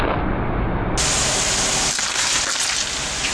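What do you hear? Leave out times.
A car tyre crushing vegetables: a long ridged gourd squashes and crackles wetly under the rolling tyre in two drawn-out swells.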